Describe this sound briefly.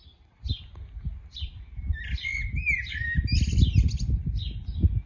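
Eurasian blackbird singing.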